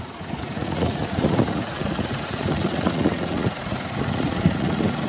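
Mahindra 575 DI tractor's four-cylinder diesel engine idling steadily, a little louder from about half a second in.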